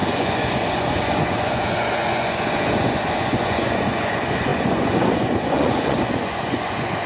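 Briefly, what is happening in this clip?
Claas Lexion 580 combine harvester running steadily under load while harvesting wheat: a continuous drone of its engine and threshing machinery.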